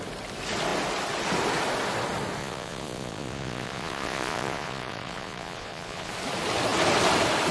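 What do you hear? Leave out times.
Small waves breaking on a beach of round black pebbles and washing back, rolling the pebbles.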